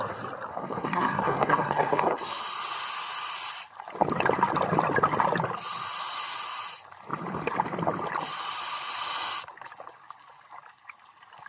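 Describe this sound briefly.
Scuba diver's breathing through a regulator underwater.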